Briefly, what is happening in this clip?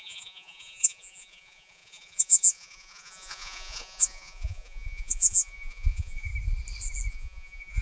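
Meadow insects, crickets, trilling steadily on one high note.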